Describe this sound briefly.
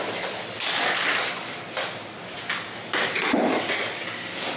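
Lego combat robots clashing.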